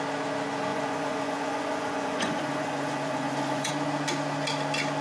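3D printer's stepper motors running as the print head and heated bed move, a set of steady tones that shift in pitch about two seconds in. Several sharp clicks come near the end.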